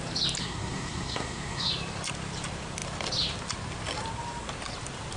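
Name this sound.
bird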